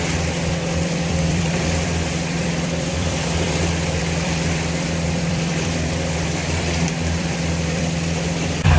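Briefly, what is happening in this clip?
Boat engine running steadily with a constant low hum, over a steady rush of water and wind.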